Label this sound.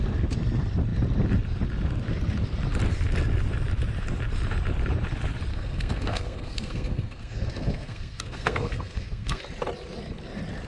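mountain bike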